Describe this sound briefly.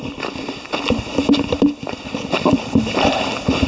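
Footsteps of a person walking briskly over pavement and a path.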